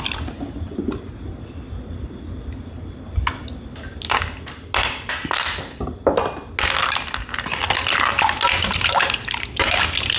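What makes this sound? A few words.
pouring water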